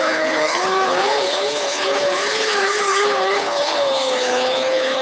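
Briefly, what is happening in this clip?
Two sport motorcycles held at high revs during burnouts and drifting donuts, the engine pitch wavering up and down, over the hiss of spinning rear tyres on tarmac.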